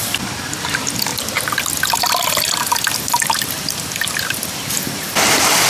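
Grated coconut squeezed by hand in water in a clay pot to press out coconut milk: wet squelching, dripping and trickling, busiest in the first half. About five seconds in it cuts to a steady hiss.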